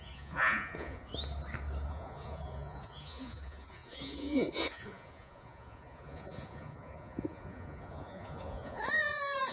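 Baby sloth giving one loud, high-pitched bleating cry near the end, rising at its start. Faint short high chirps come earlier.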